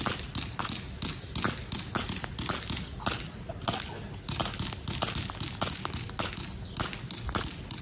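Airsoft guns firing in a rapid exchange: a steady run of sharp cracks, several a second, from two players shooting at each other.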